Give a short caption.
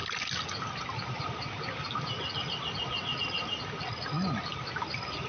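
Water trickling and dripping off a square bamboo lift net as it is hauled up out of the pond.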